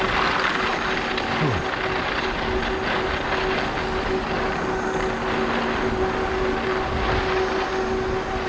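Steady rushing wind noise on the microphone while skiing downhill, mixed with the hiss of skis sliding over snow, over a faint steady hum. About one and a half seconds in, a brief low tone drops in pitch.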